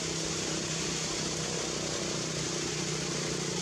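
Steady low mechanical hum, several fixed low pitches, under an even hiss of background noise.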